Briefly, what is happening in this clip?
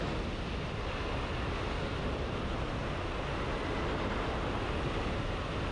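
Wind rushing over the camera microphone, with road and tyre noise, from an Onyx CTY2 electric bike riding at speed.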